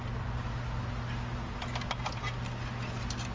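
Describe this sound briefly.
Light clicks, taps and rattles of a hose clamp and a plastic intake duct being handled and fitted onto a throttle body, over a steady low hum.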